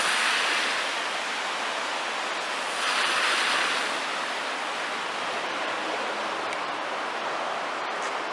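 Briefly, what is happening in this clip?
Steady outdoor hiss of road traffic.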